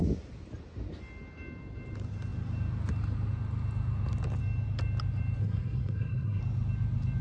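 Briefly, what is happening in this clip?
Approaching CSX freight train.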